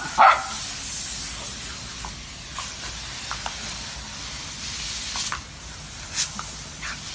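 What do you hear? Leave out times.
Steady hiss of a garden hose spraying water, with scattered small clicks.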